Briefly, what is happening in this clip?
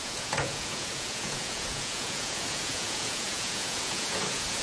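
Scattered small metallic clicks and taps as screws are tightened with a screwdriver on a stainless steel antenna mount plate, over a steady hiss.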